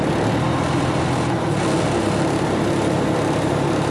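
Fire truck's engine running with a steady drone, heard inside the cab.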